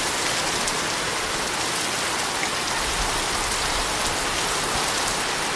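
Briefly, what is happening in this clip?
Steady hiss of shallow water trickling over grass and mud, with a few small splashes from a hand working in the water.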